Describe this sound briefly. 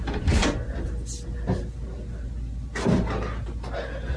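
A few faint knocks and rustles of someone handling things in a small room.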